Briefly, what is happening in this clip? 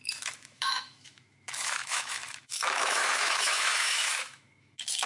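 Square glass mosaic tiles tipped out of a glass jar into a plastic tub, clattering and sliding over one another. It comes in about six pours with short pauses between them.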